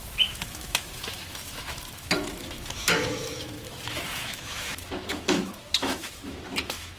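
Pig intestines sizzling on a barbecue grill, with a few sharp clicks.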